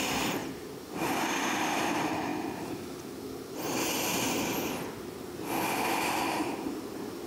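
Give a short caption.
A woman breathing slowly and deeply while holding a yoga stretch.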